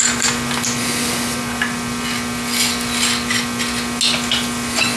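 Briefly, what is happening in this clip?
Light metallic clicks and clinks, a few at a time, as a chisel is fitted and clamped in a General honing jig, over a faint steady hum.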